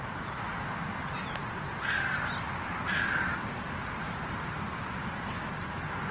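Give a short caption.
Carrion crows cawing now and then, single caws and short runs, over a steady background hiss. Sharp, high, falling chirps in quick groups of two or three come in between and are louder than the caws.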